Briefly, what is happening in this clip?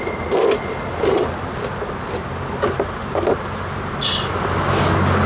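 A few soft knocks and a short scrape as sheets of plywood and board are shifted and lined up on cobblestones, with faint high chirping in the background.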